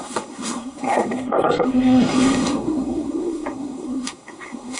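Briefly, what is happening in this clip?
Handling clicks and knocks: plastic bottle caps being set and pressed onto an MDF speaker box as feet.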